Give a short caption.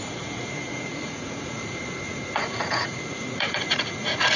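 Glazed ceramic bonsai pot clinking and knocking as it is set down on a hard ledge.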